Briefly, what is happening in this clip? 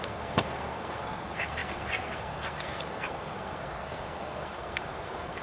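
Acorn woodpeckers calling with harsh, raucous calls.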